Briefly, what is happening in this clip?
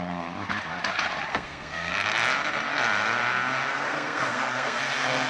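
A rally car's engine runs at full throttle, its pitch climbing as it accelerates.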